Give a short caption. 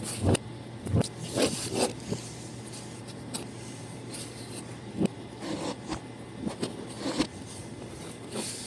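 Hands handling Play-Doh and brushing a paper-covered surface close to the microphone: scattered taps, rubs and scrapes over a steady low hum.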